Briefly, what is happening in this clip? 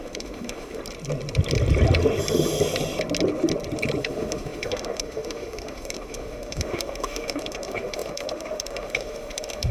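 Scuba diver's regulator breathing underwater.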